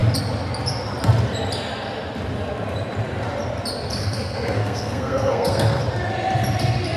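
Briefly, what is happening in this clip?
A basketball bounces on a hardwood gym floor in short, scattered knocks.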